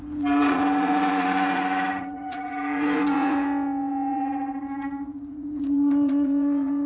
Sound effects > Vehicles
Truck Tailgate Groaning, Dry, Needs Grease.
Field Recording while I was opening the rear tailgate of our work truck. The hinges are dry! Greasing needed! This sound can be used for any gate, door...